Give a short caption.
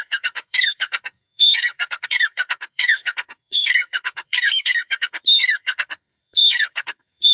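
Male grey francolin calling.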